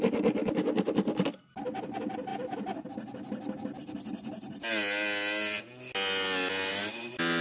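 PVC plastic being worked by hand: quick, even back-and-forth rubbing of the plate on sandpaper, then lighter rhythmic filing strokes in its hexagonal hole. Over the last three seconds come three separate stretches of a steady buzzing pitched sound, each about a second long.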